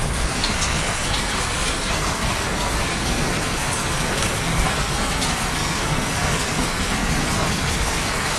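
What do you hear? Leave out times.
Steady, even hiss of noise with a fine patter to it.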